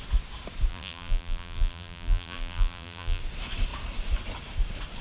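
Hoofbeats of a ridden horse on soft sand arena footing, heard from the saddle: dull thumps in a steady rhythm of about two a second.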